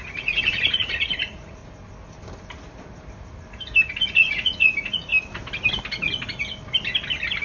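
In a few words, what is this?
birds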